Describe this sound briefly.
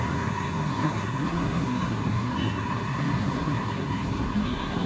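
Bus engine and road noise heard from inside the cabin: a steady rumble with a faint steady whine.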